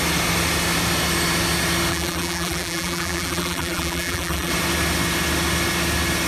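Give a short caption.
A large engine running steadily, with a low hum that pulses regularly.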